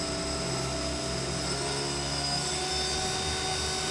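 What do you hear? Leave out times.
Race-quad brushless motor spinning a 3D-printed 120mm fan blade at just under half throttle: a steady high whine with a rush of air, its pitch creeping slightly upward as the throttle is eased up.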